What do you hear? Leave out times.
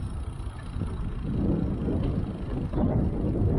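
Wind buffeting the microphone of a bike-mounted action camera as the bicycle rolls along, an uneven low rumble that swells and fades.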